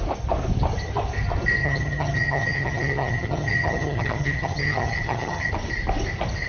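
Carriage horse's hooves clip-clopping on stone paving, an even run of about three strikes a second, with a high ringing tone pulsing in step.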